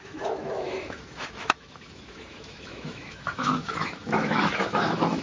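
Puppies at play, growling and yapping in short bursts, mostly in the second half, with one sharp click about two seconds in.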